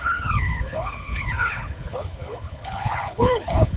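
Wind buffeting the microphone, with a series of high, gliding cries over it. The cries fall in pitch through the first two seconds, then come back louder as a couple of short arching calls near the end.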